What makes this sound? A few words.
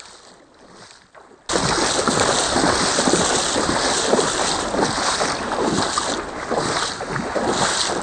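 wind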